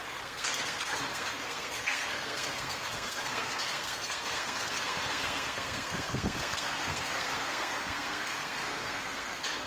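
Heavy rain mixed with hail pelting the ground, a loud steady hiss with scattered sharp ticks of hailstones striking. A short low rumble comes about six seconds in.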